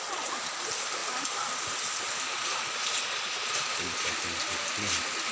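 Steady rain falling and splashing on wet concrete ground.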